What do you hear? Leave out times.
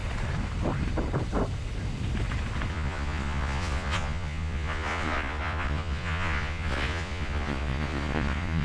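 Heavy wind buffeting on a helmet-mounted camera microphone while riding fast down a dirt forest singletrack, mixed with the rumble and rattle of the ride over bumps and roots.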